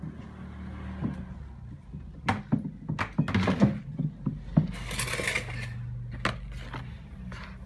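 Liquid soap mixture being stirred with a stick in a plastic basin: irregular knocks of the stick against the basin with swishing of the liquid, and a hissier stretch about four and a half seconds in, over a steady low hum.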